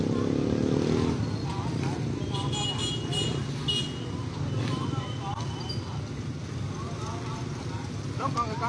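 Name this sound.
traffic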